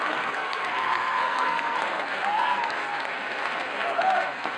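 Audience applauding steadily, a dense patter of many hands, with a few voices calling out over it.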